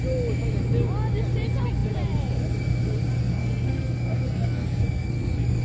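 Steady drone of aircraft engines running on the apron, a constant low hum with a thin, high, even whine above it. Faint voices come and go over it in the first couple of seconds.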